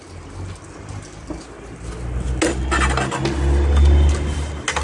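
Toyota Hilux radiator being worked free of its retaining clips and lifted out. A sharp click comes about two and a half seconds in, then a low rumble of handling, and two more clicks near the end.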